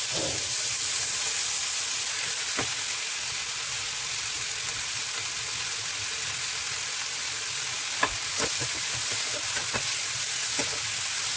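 Onions, tomatoes and dried red chillies sizzling steadily in hot oil in a nonstick pan while they are sautéed until soft. A metal spatula stirs them, scraping and tapping against the pan, and the taps come more often in the last few seconds.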